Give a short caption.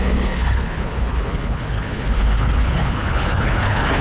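Street traffic: vehicle engines running steadily close by.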